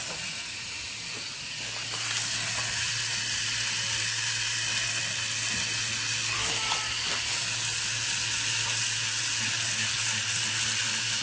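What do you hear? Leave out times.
Tattoo machine with a cartridge needle running steadily as it works ink into the skin.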